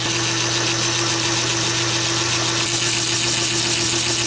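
Metal lathe running steadily as its cutting tool turns down the shank of a steel wheel stud: an even motor hum with a hiss over it that grows a little stronger about two and a half seconds in.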